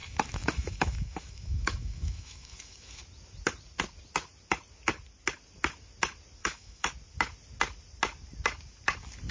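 Machete chopping at a palmyra palm fruit held on a stick, in short sharp strokes: a few scattered cuts at first, then a steady run of about three strokes a second for some five seconds.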